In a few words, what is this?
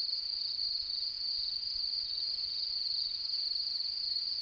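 cricket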